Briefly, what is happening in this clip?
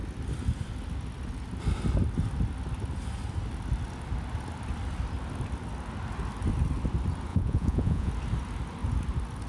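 Wind buffeting the microphone of a camera carried on a moving bicycle.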